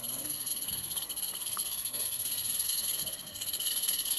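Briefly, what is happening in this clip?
Small live-steam garden-railway locomotive approaching, its steam hiss growing steadily louder as it nears, with faint scattered clicks.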